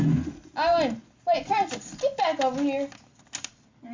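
A girl's voice making short exclamations, with a loud rustle of handling noise at the very start and a short click near the end.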